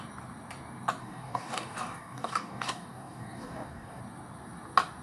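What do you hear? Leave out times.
Marie biscuits being laid one by one into a plastic jelly mould: a series of sharp, light clicks and taps of biscuit on plastic, several coming in quick succession, over a low steady hum.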